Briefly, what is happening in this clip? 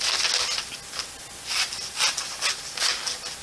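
Scissors snipping through paper-backed fusible web, with the paper rustling and crinkling as it is turned: short, irregular snips throughout.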